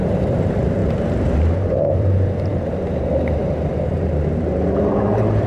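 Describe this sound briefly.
Performance cars driving slowly past with their engines running, several passing close one after another.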